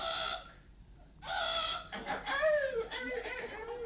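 A woman imitating a bird: two loud, shrill squawks about a second and a half apart, followed by voices and laughter.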